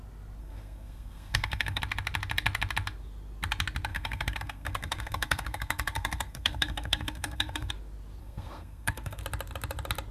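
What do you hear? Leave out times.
Keychron S1 low-profile mechanical keyboard with Gateron Low Profile Red linear switches and LSA double-shot PBT keycaps being typed on.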